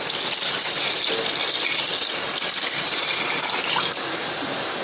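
Water pouring from a steel bowl into a large aluminium pot and splashing into browned mutton masala, as water is added to the haleem base after frying. The pour eases off about four seconds in.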